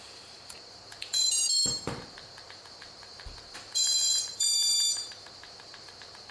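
FPV quadcopter's brushless motors sounding the ESC startup beeps once the LiPo battery is connected: a quick run of stepped tones, then two longer beeps about three and a half seconds in, the sign that the speed controllers have powered up. A knock sounds about one and a half seconds in.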